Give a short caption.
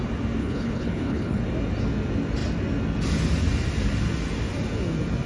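Mumbai suburban electric local train rolling slowly past the platform: a steady rumble with a low hum.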